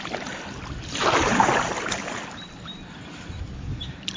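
Kayak paddle strokes through calm, shallow river water: the blade swishes and splashes, loudest about a second in, with quieter water sounds between strokes.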